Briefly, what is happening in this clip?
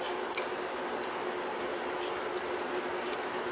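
Tweezers clicking and ticking against a brass lock core as the sidebars are worked out: a few small, sparse metallic clicks over a steady faint hum.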